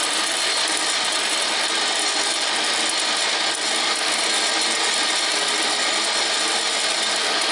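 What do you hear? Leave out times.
Metal-cutting bandsaw running steadily, its blade cutting through 3/8-inch threaded steel rod.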